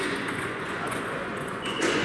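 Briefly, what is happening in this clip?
Table tennis balls clicking irregularly against paddles and tables from several games at once.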